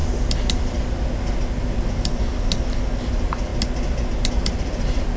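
About nine sharp, irregularly spaced clicks of someone working a computer's controls to fix the screen display, over a steady low hum.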